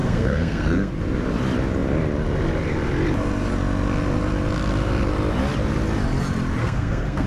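KTM 250 SX-F motocross bike's single-cylinder four-stroke engine, heard from on the bike while riding, its pitch rising and falling as the throttle is opened and closed, with a brief drop in throttle about half a second in.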